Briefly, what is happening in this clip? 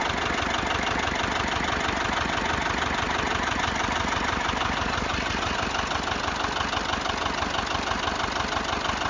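Old John Deere two-cylinder tractor engine running just after starting, warming up, with an even fast putt-putt beat.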